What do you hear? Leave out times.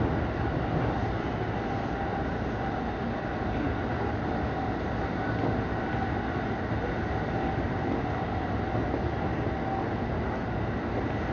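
E233 series electric commuter train running between stations, heard from the cab: a steady rumble of wheels on rail under a constant tone, with a few sharp clicks.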